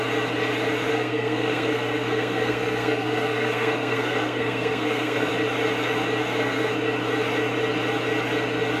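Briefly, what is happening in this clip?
Sound system of an SD80MAC model diesel locomotive playing a steady diesel idle, a constant low drone.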